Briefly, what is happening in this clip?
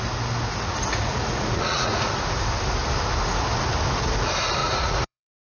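Film-soundtrack ambience.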